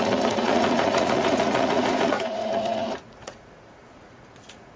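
Electric domestic sewing machine stitching through quilted fabric, running steadily for about three seconds and then stopping; a light click follows in the pause.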